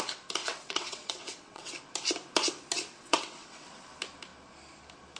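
Metal spoon clicking and scraping against a bowl while scooping whipped coffee foam. A quick run of light clicks and scrapes thins out to a few after about three and a half seconds.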